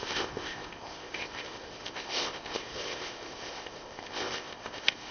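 Rustling and crinkling of a folded ground protection tarp being handled and pushed down into the bottom of a backpack, in irregular bursts, with one sharp click near the end.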